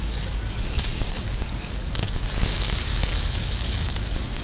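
Plum-wood grill fire crackling with scattered sharp pops, and a brief high hiss a couple of seconds in.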